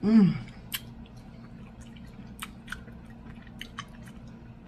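A person eating with the mouth close to the microphone: a short hummed "mmm" about half a second in, then chewing with scattered wet mouth clicks and lip smacks.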